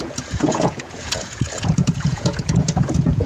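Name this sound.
fishing gear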